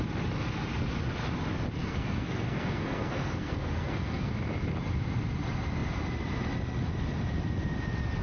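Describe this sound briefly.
Steady low rumble of a motor vehicle on the move.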